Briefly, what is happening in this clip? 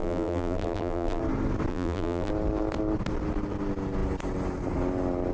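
Bajaj Pulsar 220F motorcycle engine running at speed on the road, heard from onboard with wind noise on the microphone.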